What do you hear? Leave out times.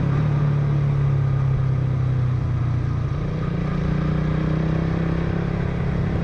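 Motorcycle engine running as the bike rides along, its note rising and falling several times with the throttle.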